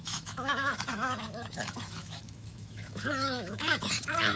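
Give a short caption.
Miniature pinschers vocalizing as they play-fight.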